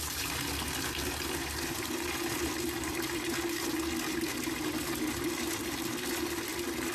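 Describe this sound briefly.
Water gushing from a pipe into a plastic bucket and splashing as a hand rinses it under the stream.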